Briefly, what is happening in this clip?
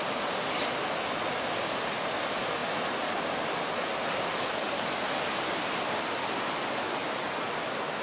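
Small waterfalls in a rocky mountain stream, water pouring and splashing over the rocks in a steady, even rush.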